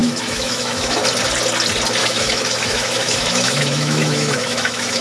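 African bullfrog (pixie frog) giving deep, low calls about a second long, three times, while tap water pours steadily into its shallow tub.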